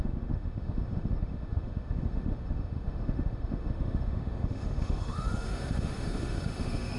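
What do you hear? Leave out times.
Heavy wind rush over a model aircraft's onboard camera microphone while it glides.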